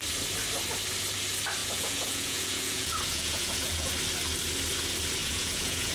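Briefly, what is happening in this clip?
A cleaver scraping and peeling the skin off pale vegetable stalks over a wooden cutting board.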